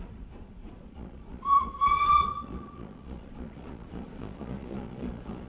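Model train's steam whistle blowing once for about a second and a half, over a faint, rhythmic chugging.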